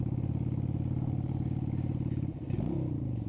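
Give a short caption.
Honda Shadow V-twin motorcycle engine running under way, heard from the rider's seat.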